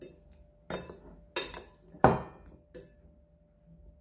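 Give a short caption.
A metal fork clinking and scraping against a glass bowl in irregular knocks while tossing raw prawns and crab legs in seasoning.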